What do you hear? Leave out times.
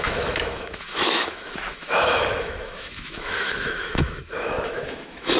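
Breathing and sniffing close to the microphone.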